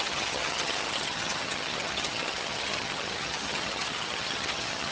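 Light rain falling on the surface of a lagoon: a faint, steady hiss with scattered small drop ticks.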